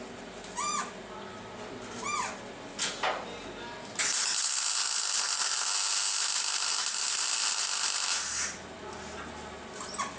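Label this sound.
welder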